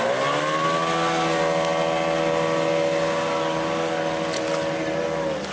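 Outboard motor of a small race powerboat running hard through whitewater rapids: its revs climb in the first second, hold at a steady high pitch, then drop near the end.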